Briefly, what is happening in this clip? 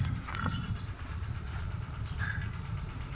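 Outdoor noise in dry undergrowth: a steady low rumble with scattered crackles and short rustles of dry grass and brush.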